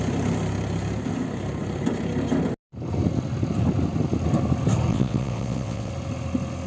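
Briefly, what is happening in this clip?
Diesel tractor engine running steadily, heard up close.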